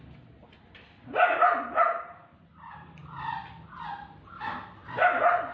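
A dog barking repeatedly, about one or two barks a second, with the loudest barks at about one and a half seconds in and again after five seconds.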